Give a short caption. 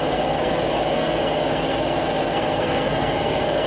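Automatic longitudinal seam welding machine running a straight weld: the welding arc and machine give a steady, even hum with a buzz.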